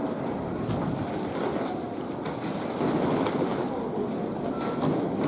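Train noise in a station: a steady rumble that grows somewhat louder about halfway through, with a few sharp clicks near the end.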